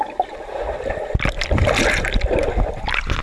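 Water gurgling and sloshing around a GoPro camera held underwater in a swimming pool, with irregular clicks and knocks.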